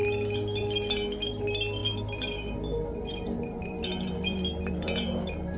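Metal tube wind chime ringing, its tubes struck irregularly many times over, the tones hanging on and overlapping.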